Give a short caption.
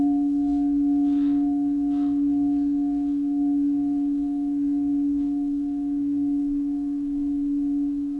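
Quartz crystal singing bowl ringing with one long, steady, low tone.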